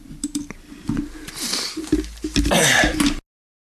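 A few faint computer mouse clicks, then a man clears his throat near the end, and the sound cuts off suddenly.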